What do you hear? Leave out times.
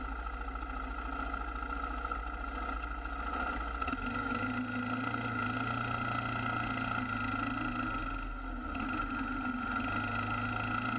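ATV engine running steadily at riding speed on a dirt trail, its low note shifting a few times as the throttle changes.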